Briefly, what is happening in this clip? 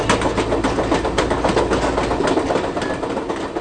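A train rolling along the rails.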